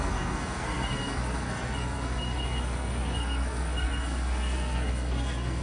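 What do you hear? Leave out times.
City street traffic alongside the pavement: a steady low engine rumble of heavy vehicles such as buses and trucks, with passing traffic.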